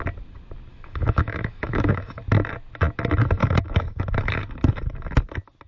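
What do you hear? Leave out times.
Handling noise from a handheld camera being moved about close up: irregular rubbing, bumps and clicks on the microphone, with a low rumble, coming in uneven bursts.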